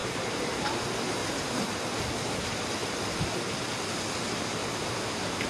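A steady rushing background noise with a few faint clicks.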